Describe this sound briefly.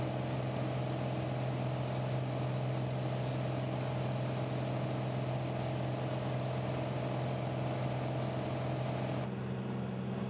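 Columbia 350's six-cylinder Continental IO-550 engine and propeller droning steadily in cruise flight, heard inside the cabin.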